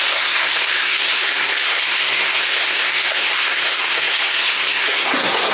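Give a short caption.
Small waterfall splashing steadily into a rock pool.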